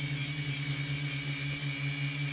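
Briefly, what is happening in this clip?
Quadcopter drone's motors and propellers running with a steady, high buzzing whine.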